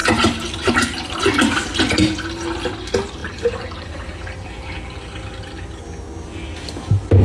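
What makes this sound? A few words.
pouring liquid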